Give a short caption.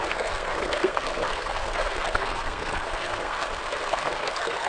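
Shallow rocky stream running over and between boulders in small riffles: a steady rush and babble of water.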